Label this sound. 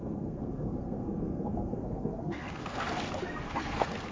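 water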